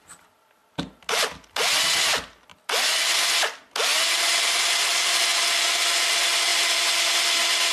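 Cordless Black & Decker Matrix drill, with the 3D-printed pump drill's shaft clamped in its chuck, driving a small bit into a block of wood. It runs in a few short bursts, then runs steadily for about four and a half seconds from the middle on and stops at the end.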